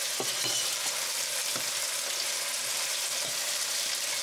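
Potatoes and pork ribs sizzling in oil in a stainless-steel pot, a steady hiss. A spoon stirring them knocks lightly against the pot a few times.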